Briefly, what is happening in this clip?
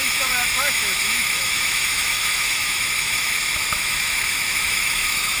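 Charged fire hose spraying water from its nozzle: a steady rushing hiss.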